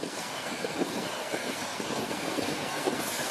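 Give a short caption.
Double-stack intermodal freight train's articulated well cars rolling past close by: steady rumble and hiss of steel wheels on rail.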